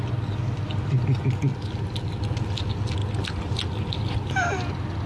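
Chewing cheese curds: small mouth clicks, with a few short hummed "mm" sounds about a second in and a brief one near the end, over a steady low hum in the car.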